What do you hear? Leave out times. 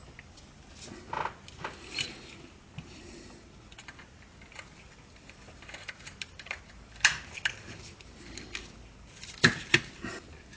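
Scattered clicks and light knocks of plastic headphone earcup parts being handled and fitted together.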